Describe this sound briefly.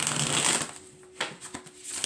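A deck of cards shuffled by hand: rustling, flicking bursts as the cards slide and slap together.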